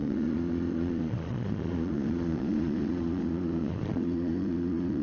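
Yamaha Ténéré 700's parallel-twin engine running at highway cruising speed through a slip-on exhaust, its pitch stepping slightly down and back up a few times as the throttle shifts. Heavy wind rushes over the microphone.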